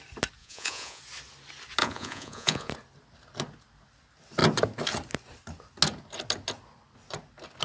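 Irregular knocks and clicks as a wooden rudder is fitted onto stainless steel gudgeons on an aluminium canoe's transom, metal and wood tapping together, with a cluster of louder knocks about halfway through.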